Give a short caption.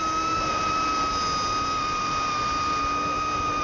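Vortex 250 Pro racing quadcopter's brushless motors and four-blade 5-inch HQ propellers whining in flight on a 4S battery, heard close from on board. The pitch holds nearly steady with small rises and dips as the throttle shifts.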